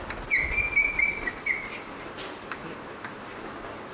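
Chalk squeaking on a blackboard during writing: a high, steady squeal starts about half a second in and lasts just over a second with brief breaks, followed by a few faint taps and scratches of chalk strokes.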